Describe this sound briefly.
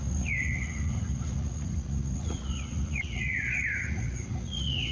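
Forest ambience: a steady high insect drone over a low rumble.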